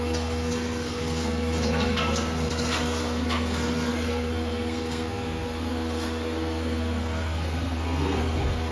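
Steady low machine hum, with a few faint clicks and rustles about one and a half to three and a half seconds in.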